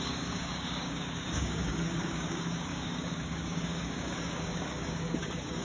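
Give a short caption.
Steady machinery drone during a concrete pour, the concrete pump running as it feeds concrete through the hose onto a rebar-reinforced slab, with a steady low hum underneath.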